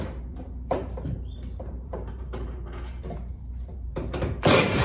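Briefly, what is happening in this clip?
Cordless DeWalt drill/driver running in two short bursts, backing fasteners out of a car door.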